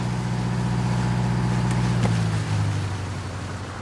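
A lobster boat's engine runs steadily at the helm. About two seconds in, the throttle lever clicks as it is pulled back, and the engine note drops and quietens.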